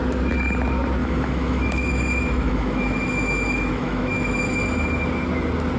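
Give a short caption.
Steady mechanical hum over a noisy background.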